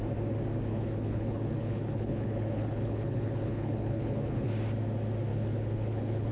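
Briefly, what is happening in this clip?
Diamond DA62's twin turbo-diesel engines and propellers droning steadily in cruise, heard inside the cockpit.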